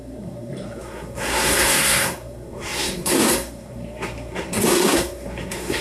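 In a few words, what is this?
slurping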